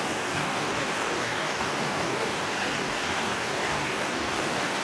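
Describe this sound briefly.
Waterfall cascading over rock ledges: a steady rushing of falling water.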